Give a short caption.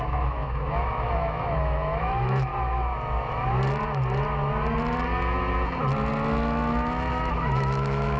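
Yamaha YXZ 1000 UTV's three-cylinder engine driven hard, loud, its pitch climbing and dropping back again and again as it is revved up through the gears and lifted off.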